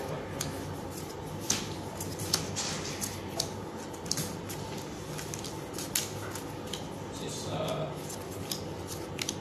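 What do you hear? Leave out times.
Magic: The Gathering trading cards being handled.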